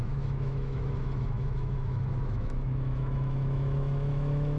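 Turbocharged Acura RSX's four-cylinder engine pulling at a steady cruise, heard from inside the cabin over low road and tyre rumble, its pitch climbing slightly near the end. A brief click right at the start.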